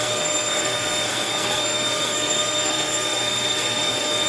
Sound effects > Objects / House appliances
MACHAppl-Samsung Galaxy Smartphone, CU Bissell FeatherWeight Vacuum Turn On, Run, Off Nicholas Judy TDC
A Bissell FeatherWeight vacuum cleaner turning on, running and turning off.
turn-off, vacuum-cleaner, Phone-recording